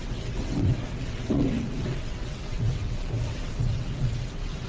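Handheld eraser wiped back and forth across a whiteboard: a quiet, steady rubbing made of repeated strokes.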